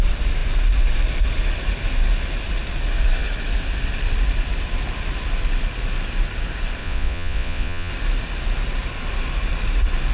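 Wind buffeting the microphone as a low, gusting rumble, over the steady high whine of a Parrot AR.Drone 2.0 quadcopter's motors and propellers in flight.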